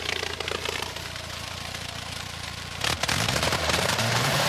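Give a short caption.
Engine idling steadily.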